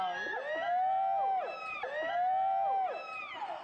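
A group of people teasingly going "ooooh" together in drawn-out calls that rise and fall, twice, reacting to a kiss.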